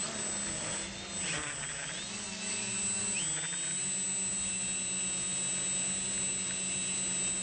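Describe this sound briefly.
Drone's electric motors and propellers running steadily, close and loud as if on its own microphone, with a high steady whine over a lower buzz.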